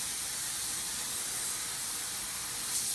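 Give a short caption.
Compressed-air paint spray gun hissing as it sprays metallic paint, bronzing powder mixed in clear coat, in long passes. The hiss stops briefly a few times where the trigger is released.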